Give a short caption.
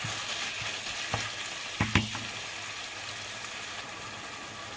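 Diced chicken breast, onion and bell peppers sizzling faintly in a non-stick frying pan, with a wooden spoon stirring and now and then tapping and scraping on the pan.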